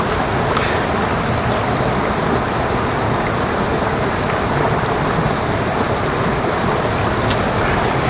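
Steady faint background hiss of outdoor ambience, with a few faint ticks.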